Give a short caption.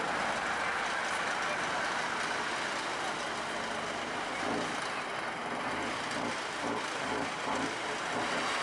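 Diesel engine of a 6x6 Tatra 813 trial truck running under heavy load as the truck crawls through deep mud and up a dirt mound.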